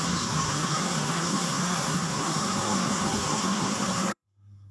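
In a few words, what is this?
machine noise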